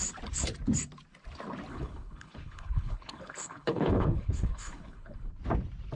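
Sea water slapping and lapping against the hull of a small drifting boat, with wind on the microphone, a few short sharp clicks and a heavier thump about four seconds in.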